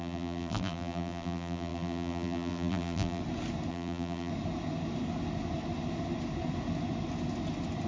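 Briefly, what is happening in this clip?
Broccoli in oyster sauce sizzling in a wok over a steady hum, with scattered crackles.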